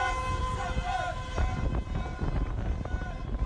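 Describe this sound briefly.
Several car horns held down together in long steady blasts, with people shouting over them.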